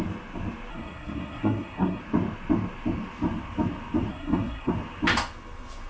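Fetal heartbeat played through an ultrasound scanner's Doppler: even, whooshing pulses, almost three beats a second, a fast rate typical of a fetus. A short hiss cuts across about five seconds in.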